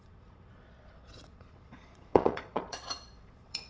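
A metal spoon and a glass bowl knocking and clinking: one loud knock a little past halfway, then a few sharp, ringing clinks.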